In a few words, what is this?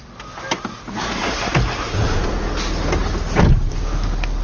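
car interior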